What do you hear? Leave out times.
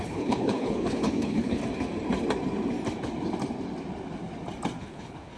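BDZ class 77 narrow-gauge diesel locomotive drawing closer and louder.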